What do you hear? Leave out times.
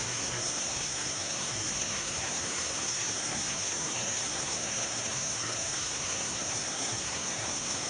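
Waterfall pouring down a rock face and crashing into churning water below: a loud, steady rush with a strong hiss.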